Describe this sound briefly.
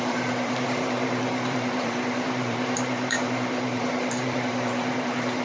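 Steady mechanical hum with a pulsing low throb, broken by a few faint clicks.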